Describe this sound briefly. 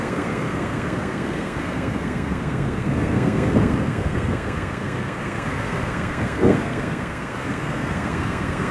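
Wind rushing over the camera microphone while the Suzuki SFV650 Gladius's V-twin runs underneath at road speed.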